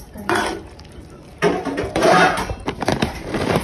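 A metal spoon clinking and scraping in a metal cooking pot as mushrooms are stirred, with dishes being handled. There is a sharp clink about half a second in, a louder clatter a little after halfway, then a run of small clicks.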